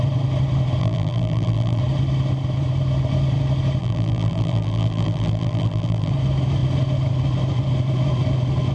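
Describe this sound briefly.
Wingless spec sprint car's engine running at a steady pitch, heard from the cockpit, with little rise or fall in revs.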